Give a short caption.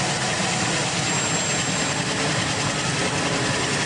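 Airbus H225 Super Puma helicopter starting up: its twin turboshaft engines whine with high tones gliding slowly upward as the main rotor begins turning, the sound growing gradually louder.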